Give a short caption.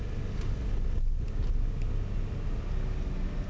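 Car engine and tyre noise heard from inside the cabin while driving, running steadily, with scattered light clicks.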